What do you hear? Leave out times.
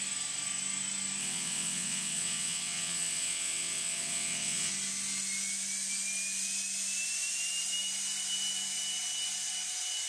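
LZ-300 multi-shaft mixer running with its high-speed disperser churning liquid in the stainless tank: a steady low motor hum under splashing.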